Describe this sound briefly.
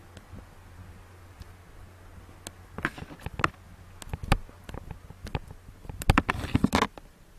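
Irregular clicks, knocks and rustles of a hand-held camera being handled while someone walks across a tiled floor.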